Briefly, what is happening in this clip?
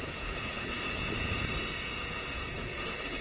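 Freight train's wagons rolling past: a steady rumble of wheels on the rails, with a faint steady high-pitched ring over it.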